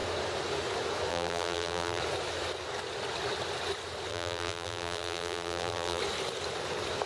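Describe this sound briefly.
Steady rushing and lapping of water in an indoor swimming pool.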